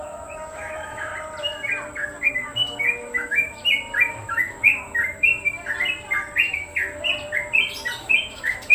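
Caged songbirds chirping in short, quick repeated notes. The notes come thicker from about one and a half seconds in and keep a steady run of two or three a second.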